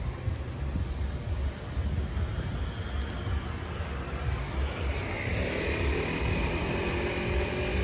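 A double-decker bus's diesel engine running as it pulls away and comes closer, over a steady low rumble. About halfway through, a higher engine whine joins in.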